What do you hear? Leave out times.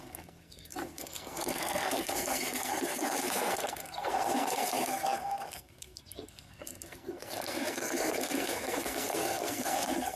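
Plastic toy trucks rolling along a rough mat track, their hard plastic wheels and bodies rattling and crackling.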